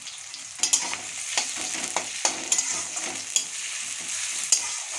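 Onions, chillies, garlic paste and freshly added chopped tomato sizzling in hot oil in a metal kadai. From about a second in, a metal spatula repeatedly scrapes and knocks against the pan as the mixture is stirred.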